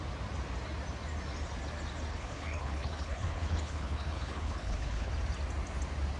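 Outdoor ambience: a low, uneven rumble of wind on the phone's microphone, with faint, short bird chirps from about a second in.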